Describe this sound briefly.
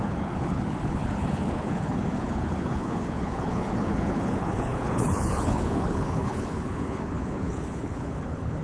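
Heavy truck diesel engines running with passing traffic.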